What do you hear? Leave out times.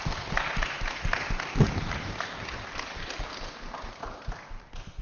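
Audience applauding.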